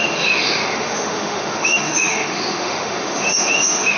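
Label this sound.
bird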